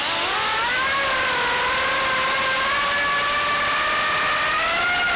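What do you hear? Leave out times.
Small FPV quadcopter's brushless motors and 3-inch propellers whining in flight.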